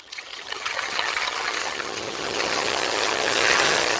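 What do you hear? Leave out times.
Sea surf.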